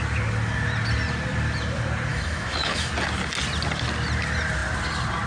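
Chital stags sparring, their antlers knocking together in two sharp clacks about two and a half and three seconds in, the second the louder, over a steady low hum and faint bird chirps.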